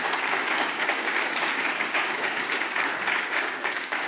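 An audience applauding, many hands clapping at once, the clapping beginning to fade near the end.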